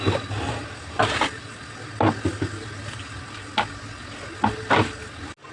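A few scattered sharp knocks and clicks, the loudest about two seconds in, over a faint low hum that cuts off near the end.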